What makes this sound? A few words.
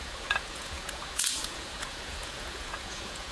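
twigs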